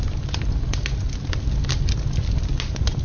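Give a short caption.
Wood fire crackling in a fireplace: irregular sharp pops and snaps over a steady low rumble.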